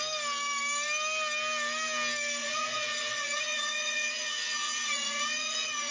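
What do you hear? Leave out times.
Plunge router with a 2-inch straight-cut bit running as it routes into a white pine 2x4 door frame: a steady motor whine that wavers slightly in pitch as the bit is pushed through the wood.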